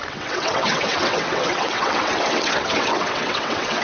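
Water splashing and lapping around a small boat: a steady wash with a few scattered splashes, the loudest about two and a half seconds in.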